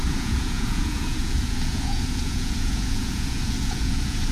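Steady sound of road traffic: cars and vans driving past on a street, an even hum of engines and tyres.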